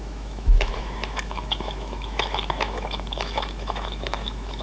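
Close-miked chewing of a sushi roll coated in flying-fish roe (tobiko), heard as many small, irregular wet clicks and crackles. A single low thump comes just under a second in.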